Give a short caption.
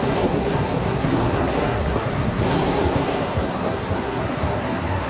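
Ocean surf.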